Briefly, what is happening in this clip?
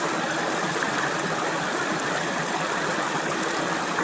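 A mountain river splashing over boulders and through a small cascade.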